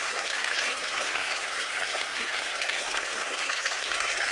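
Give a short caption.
Aquarium bubbles: a steady fizz of many small bubbles rising and popping in water.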